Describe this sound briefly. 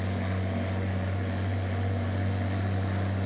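Classic Oliver tractor engine under full throttle pulling a weight-transfer sled: a loud, steady heavy drone that holds its pitch through most of the pull.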